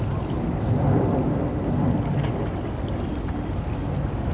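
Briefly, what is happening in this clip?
Tugboat diesel engines giving a steady low rumble while pushing against a container ship's hull, with churning water and wind on the microphone.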